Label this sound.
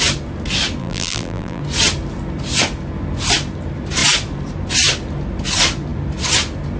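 brush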